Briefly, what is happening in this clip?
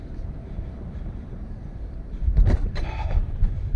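Riding noise from a bicycle moving along a city street: a steady low rumble of air and tyre on asphalt.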